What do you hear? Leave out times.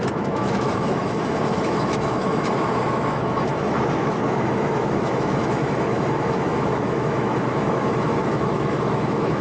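Semi-truck cruising at highway speed: a steady drone of diesel engine and road noise that holds even throughout, with no shifting or braking.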